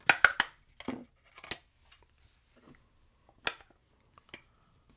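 Silicone phone case being pulled from its plastic packaging tray and pressed onto a phone: a string of short plastic clicks and rustles, densest and loudest in the first second, then a few scattered clicks.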